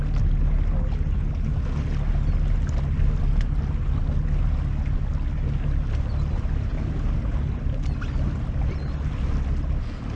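Wind buffeting the microphone over water lapping against the hull of a small fishing boat drifting with its outboard motor cut, a steady low rumble throughout.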